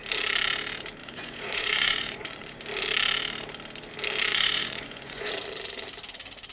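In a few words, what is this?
forge blower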